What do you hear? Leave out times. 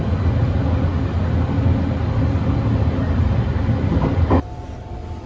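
Running noise of the Sunrise Express sleeper train heard inside the carriage: a steady low rumble from the wheels and track, with scattered knocks and clatter.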